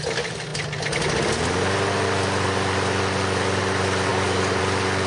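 Gas lawnmower engine running on its newly replaced fuel line. Its pitch rises about a second in, then holds at a steady speed.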